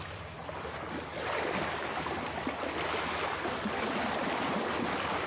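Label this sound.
ocean waves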